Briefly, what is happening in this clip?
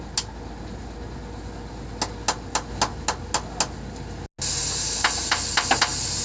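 Sharp knocks in quick runs of three to five, like tool blows on the truck during repair work.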